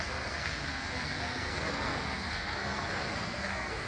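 Steady hiss of outdoor background noise picked up by a phone's microphone, even and unbroken.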